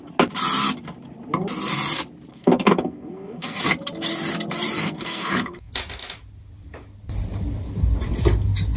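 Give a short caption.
Hassock fan parts being handled and moved during disassembly.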